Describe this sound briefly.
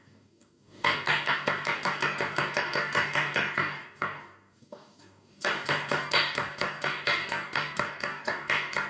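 A kitchen knife slicing garlic cloves on a wooden cutting board.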